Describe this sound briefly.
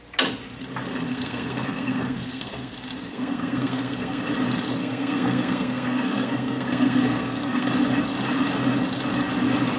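Small Chinese lathe/mill/drill combination switched on with a click and running steadily under power, spindle and change gears turning while it cuts a left-hand thread.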